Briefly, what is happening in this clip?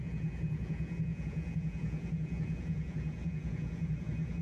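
A ship's engine running steadily under way, a continuous low drone with a constant high whine above it.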